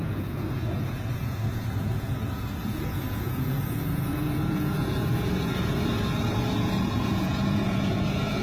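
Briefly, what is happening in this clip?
Duramax 6.6-litre V8 turbodiesel pickup engine under heavy load, pulling a weight-transfer sled.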